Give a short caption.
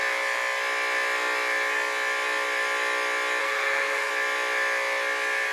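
Electric dog-grooming clippers fitted with a #10 blade running with a steady hum while trimming a goldendoodle's paw pads and face.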